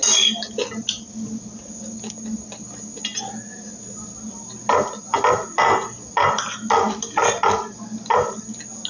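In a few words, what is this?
fork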